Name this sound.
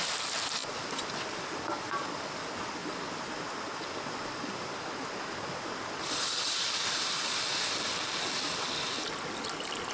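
frying oil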